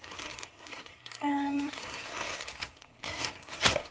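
Rustling and crinkling of a white drawstring bag being handled, with a sharp rustle near the end as it is lifted by its cords. A short hum from a girl comes about one and a half seconds in.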